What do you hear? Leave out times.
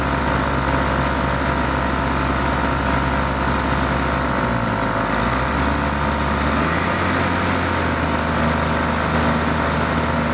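Engine of a fire-fighting water pump running steadily while feeding a hose, under a hiss of spraying water.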